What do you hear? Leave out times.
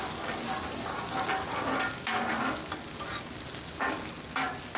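Butter sizzling on a hot flat-top griddle, with a metal spatula scraping across the steel several times.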